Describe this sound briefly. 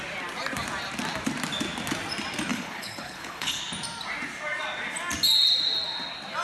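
A basketball bouncing and dribbling on a hardwood gym floor during play, echoing in a large gym, with players' and spectators' voices throughout.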